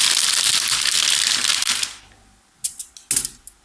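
Plastic bag of mini potatoes crinkling as a hand rummages in it for about two and a half seconds, then a few light clicks and a knock as potatoes are set down on a foil-lined baking tray.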